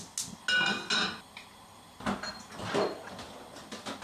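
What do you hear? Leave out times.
A frying pan and utensils clattering and knocking on a gas stove.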